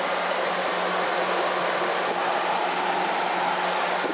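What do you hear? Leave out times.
Ford 4.6-litre Triton V8 of a 1998 Expedition idling steadily with the hood open; a smooth-running motor.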